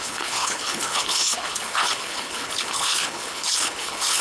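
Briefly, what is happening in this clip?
Two people biting into and chewing seafood-boil corn on the cob, with irregular short crunches and wet smacks.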